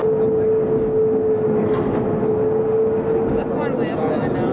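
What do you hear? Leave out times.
Electric cogwheel railcar of the Pilatus rack railway running, heard from inside: a steady rumbling noise with a constant mid-pitched drive whine.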